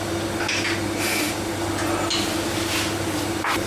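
A small spoon stirring chia pudding in a glass, with a few faint taps and scrapes against the glass; the sharpest tap comes near the end. A steady low hum runs underneath.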